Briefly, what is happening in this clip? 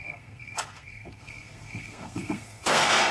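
Crickets chirping in a steady, even rhythm, with faint scattered clicks.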